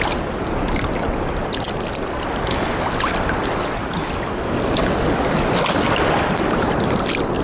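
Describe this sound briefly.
Small sea waves lapping and sloshing against a camera held at the water's surface, a steady wash of water with many short splashes and droplet ticks close to the microphone.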